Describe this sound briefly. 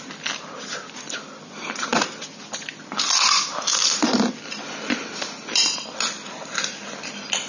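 A person eating close to the microphone: chewing with a dozen or so sharp, irregular crunches, and a fork now and then clinking on a plate.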